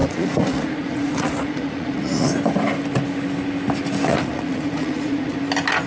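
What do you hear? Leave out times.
A large cardboard box being slit open with a knife and its flaps pulled back: scattered sharp knocks, scrapes and rustles of cardboard, over a steady low hum.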